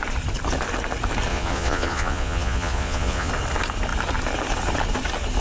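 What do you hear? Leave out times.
Ibis Ripmo v2 full-suspension mountain bike descending rocky trail at speed: steady rushing wind noise on the microphone, with the tyres crunching over loose rock and the bike clattering and rattling over the chunk.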